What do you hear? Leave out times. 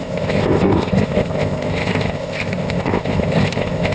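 Dishwasher rinse cycle heard from inside the tub: water jets from the rotating spray arm hissing and splashing against the racks and walls over the steady hum of the pump.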